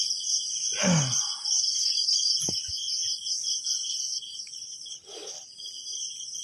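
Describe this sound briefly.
A night chorus of crickets and other insects: a steady, high-pitched pulsing trill. A few brief soft noises cut across it.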